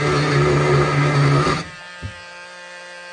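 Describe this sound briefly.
Dremel oscillating multi-tool running with a steady buzz, its blade cutting through the solder tabs on a lithium battery pack's circuit board.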